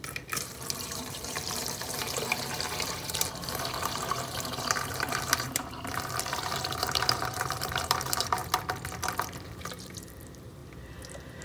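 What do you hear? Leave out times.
Hot cooking water poured off a pot of instant noodles into a sink, splashing in the basin.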